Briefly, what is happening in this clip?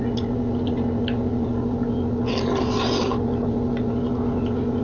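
Close-up eating sounds: a few slurps of odong noodles and sardine broth and chewing, with scattered small clicks of chopsticks and a wooden spoon against a glass bowl, over a steady low hum.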